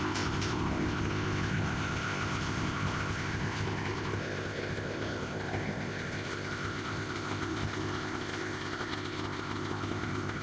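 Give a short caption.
Small stationary engine running steadily while it drives a livestock feed mixer.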